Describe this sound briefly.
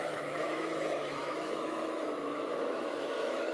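Nissan Patrol Y60 4x4's engine revving hard under load as it climbs a steep muddy slope.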